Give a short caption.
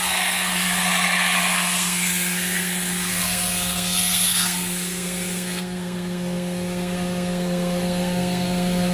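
Truck-mounted carpet-cleaning unit's vacuum drawing through an upholstery tool.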